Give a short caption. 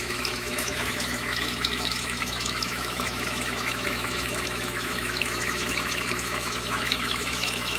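Water in a 125-gallon saltwater reef aquarium's circulation system trickling and splashing steadily, under a low, steady hum.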